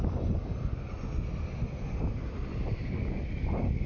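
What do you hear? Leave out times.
Boeing 737-800's CFM56 turbofan engines just after touchdown: a roar with a thin whine that climbs steadily in pitch as the engines spool up for reverse thrust while the jet slows on the runway.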